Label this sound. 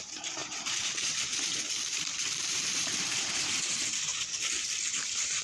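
footsteps in leaves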